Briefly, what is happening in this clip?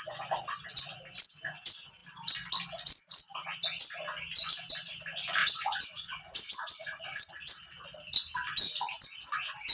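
Male Van Hasselt's sunbird (kolibri ninja, 'konin') singing in full 'nembak' volley: a continuous run of rapid, shrill, high twittering chirps.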